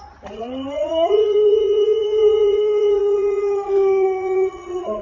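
Siberian husky howling: one long howl that rises in pitch over its first second, then holds a steady note for about four seconds before breaking off.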